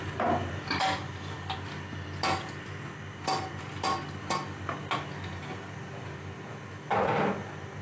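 Sharp knocks and clinks of utensils against a pan as boiled pasta is tipped into white sauce and worked in with a slotted spatula: about eight separate strikes, with a louder, longer clatter near the end.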